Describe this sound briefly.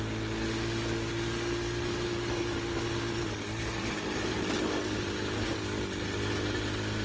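Small ATV engine running steadily under way.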